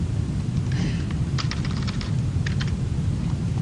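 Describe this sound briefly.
Typing on a computer keyboard.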